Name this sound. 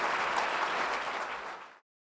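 applause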